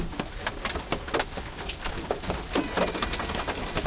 Cat meows when it rains
After I arrived home my cat was already waiting for me meowing at the front door